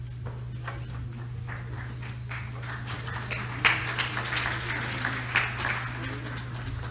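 Audience applauding: scattered claps that build into full applause around the middle and then thin out, over a steady low hum.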